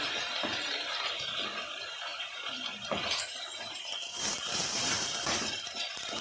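Wooden spatula stirring and scraping minced chicken, onion and tomato in a hot oiled kadai, with a soft sizzle and a few sharp taps of the spatula against the pan. The ginger-garlic paste is being mixed in and fried with the mince.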